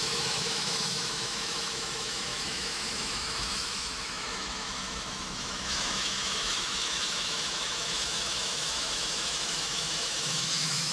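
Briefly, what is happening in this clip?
Steam locomotive 001 180-9 moving off very slowly, with steam blowing from its open cylinder drain cocks in a steady loud hiss.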